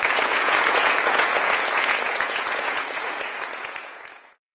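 Audience and panel applauding, a dense patter of many hands clapping that thins out and then cuts off abruptly about four and a half seconds in.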